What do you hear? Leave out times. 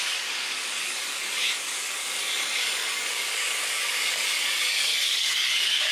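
Steam iron hissing as it steams a pressed collar seam.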